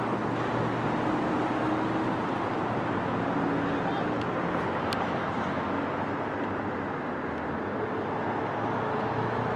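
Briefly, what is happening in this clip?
Heavy fire-apparatus truck engine pulling away under load.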